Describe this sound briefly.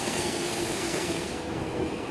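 Electric commuter train running close by as it slows.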